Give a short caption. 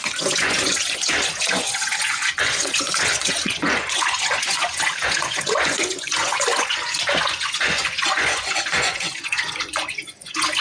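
Water running from a tap into a sink with irregular splashing and clattering, as when fish is washed by hand under the tap.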